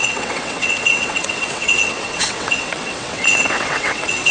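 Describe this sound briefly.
A small bell jingling faintly over and over: short ringing notes of one fixed pitch coming in irregular clusters, as from a bell swinging while someone walks.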